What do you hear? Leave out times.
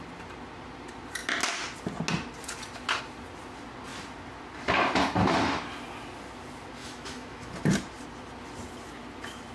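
Inline skate frame being put back together by hand: scattered clicks, knocks and clatters of wheels, axle bolts and tools being handled.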